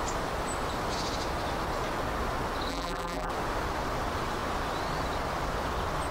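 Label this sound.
bird calls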